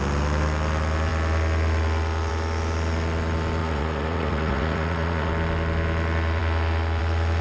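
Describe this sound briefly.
Paramotor engine and propeller running in flight.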